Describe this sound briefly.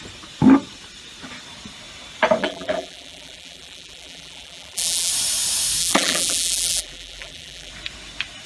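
Scattered knocks and clinks as the lid comes off a vibratory tumbler bowl and steel T-nuts are dropped in, one at a time, among ceramic triangle tumbling media.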